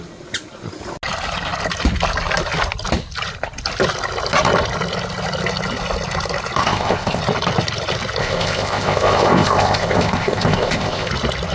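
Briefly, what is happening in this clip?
Water splashing and trickling, with scattered sharp clinks and knocks of pans and dishes being washed in a basin.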